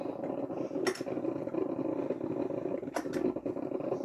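Drip coffee maker brewing with a steady sound, broken by a couple of sharp clicks, one about a second in and one past three seconds.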